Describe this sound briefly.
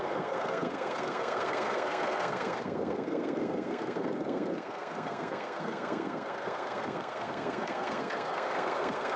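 Bucyrus-Erie 15-B dredge running, a steady mechanical clatter with scattered sharp clicks.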